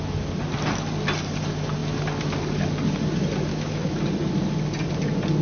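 Ride-on lawnmower engine running steadily as the mower moves through scrub, with a few sharp cracks about half a second in.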